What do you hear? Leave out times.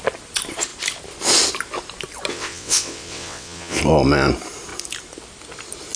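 Close-miked chewing of spoonfuls of chili with croutons in it: wet mouth sounds and crunching bites, with scattered clicks of the spoon.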